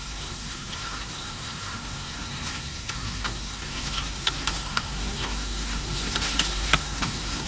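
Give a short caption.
Automated power-plug assembly line machinery running, with repeated long hissing bursts and scattered sharp clicks and clacks over a steady machine hum.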